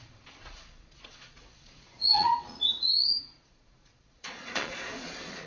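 Gas oven door opened, with a few loud, short, high squeaks, some of them rising, from its hinge. About a second later comes a rough scraping noise as a metal cake pan is slid onto the oven rack.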